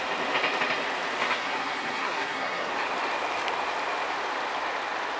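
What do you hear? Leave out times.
SL Hitoyoshi steam train, hauled by 8620-class locomotive 58654, running past with its wheels clacking over the rail joints. The sound slowly fades as the train moves away.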